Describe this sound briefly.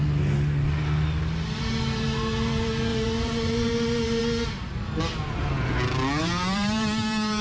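Small youth racing ATV engines running hard.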